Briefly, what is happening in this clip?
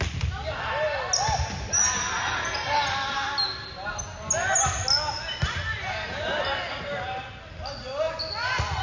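Volleyball rally on a hardwood gym court.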